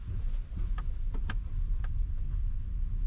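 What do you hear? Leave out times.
Steady low rumble of a Suzuki car's engine and tyres heard from inside the cabin while driving.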